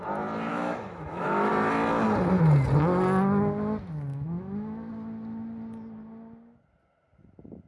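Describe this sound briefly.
Rally car accelerating hard along a gravel stage, its engine revving up and dropping back through several gear changes as it comes past.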